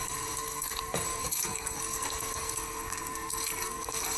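Water sloshing and dripping in an ice-fishing hole as a small whitefish is lifted up through it, with a few light clicks and a faint steady hum underneath.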